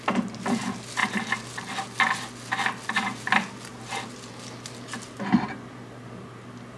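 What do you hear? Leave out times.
Irregular clicks and scrapes of hands handling a resin 3D printer's build plate and freshly printed models, over a faint steady hum.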